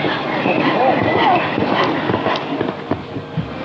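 Hooves of a show-jumping horse cantering on a sand arena: a quick run of faint, soft thuds. Faint voices can be heard behind them.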